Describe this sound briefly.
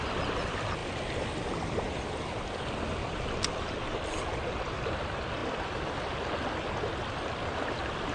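Shallow river flowing over a rocky riffle: a steady, even rush of running water.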